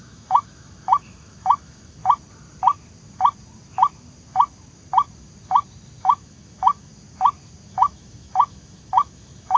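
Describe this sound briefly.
White-breasted waterhen calling.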